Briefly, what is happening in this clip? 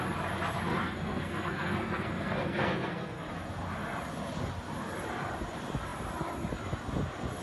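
Fighter jet engine noise from a display flight: a loud, continuous jet rush with a slow sweeping, phasing quality as the aircraft moves across the sky.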